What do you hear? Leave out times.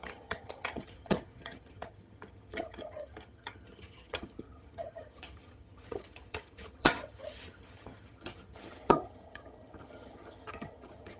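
Scattered light clicks, taps and knocks of gloved hands handling and fitting parts on a restored Riga-12 moped.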